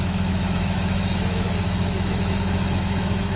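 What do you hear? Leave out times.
Crawler bulldozer's diesel engine running steadily and evenly while the dozer pushes soil and brush with its blade.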